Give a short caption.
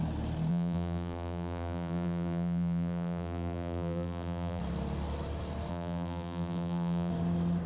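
Cars driving past one after another, their engines changing pitch as they accelerate and shift gear, heard in several separate passes.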